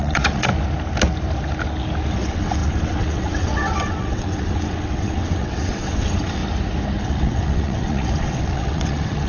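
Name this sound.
engine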